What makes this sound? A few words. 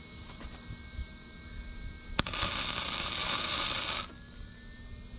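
welder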